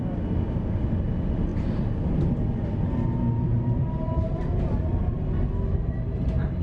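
Tram running along the track, heard from inside the car: a steady rumble of wheels on rails under a faint motor whine that rises slightly in pitch about two seconds in and then holds, with a few light clicks.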